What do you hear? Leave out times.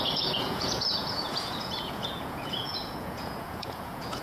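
Small songbirds singing, short high chirps and phrases scattered throughout, over a faint steady outdoor background noise.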